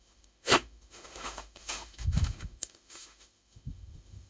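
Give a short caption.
Slime being squeezed, folded and stretched by hand, with squishing and many sharp pops and crackles as air pockets in it burst.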